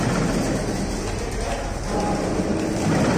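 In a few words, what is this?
mesh weaving machine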